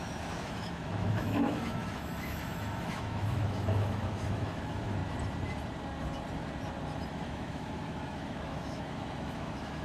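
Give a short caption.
Heavy diesel engine of a Liebherr R974B hydraulic excavator running steadily under load as it digs and swings.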